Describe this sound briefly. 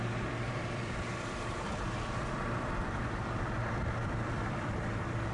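Car driving along a road, heard from inside the cabin: a steady low engine hum with tyre and road noise.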